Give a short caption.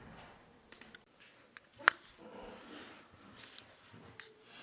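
Plastic processor packaging being handled and pried open: a few sharp clicks.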